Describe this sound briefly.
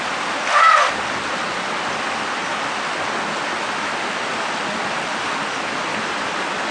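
Steady rushing of a shallow river flowing.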